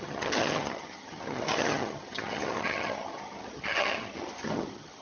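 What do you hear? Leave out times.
A large cloth flag swung through the air.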